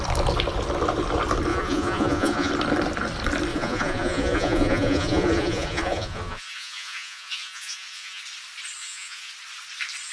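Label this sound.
pouring liquid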